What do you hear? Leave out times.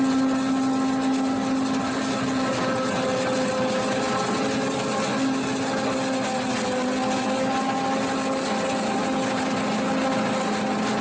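New Holland FR500 forage harvester with a Kemper 460 plus maize header chopping corn, engine and chopping drum held at a steady working speed: a loud, steady drone.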